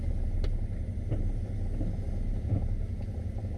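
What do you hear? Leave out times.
Low, steady engine and road rumble of a 1996 Chevy heard from inside the cabin while driving, with scattered small knocks and rattles.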